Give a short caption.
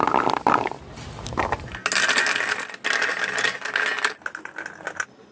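Small, firm star gooseberries rattling and clattering as handfuls are dropped into a stainless steel colander.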